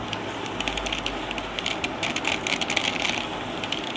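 Plastic 3x3 mirror cube being handled and its layers turned, giving a string of faint clicks that come thickest in the middle of the stretch.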